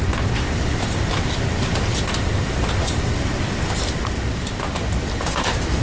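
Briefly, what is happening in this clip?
Irregular light clicks and taps of a puppy's claws and a small plastic Kinder egg capsule on a tile floor as the puppy plays.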